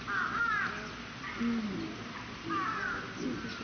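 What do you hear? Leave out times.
Animal calls: four quick clusters of short, falling, harsh calls, a few at a time, with lower, shorter calls scattered in between.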